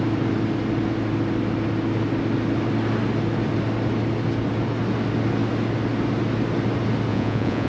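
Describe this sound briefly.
Inside the cabin of a 1968 BMW 1600 driving at a steady speed: the 1.6-litre four-cylinder engine drones evenly under road and wind noise from the open rear vent windows.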